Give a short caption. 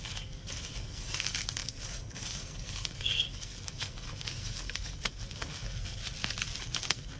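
Plastic bubble-wrap bag crinkling and rustling as it is handled, with irregular crackles.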